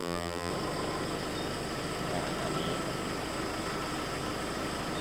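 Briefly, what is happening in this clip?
Steady night-time background noise.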